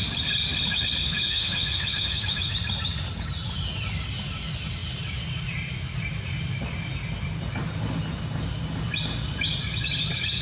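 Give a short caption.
Tropical forest ambience.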